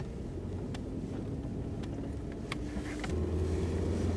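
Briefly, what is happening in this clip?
Car driving on a snowy road, heard from inside the cabin.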